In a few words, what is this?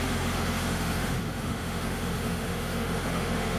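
skid steer engine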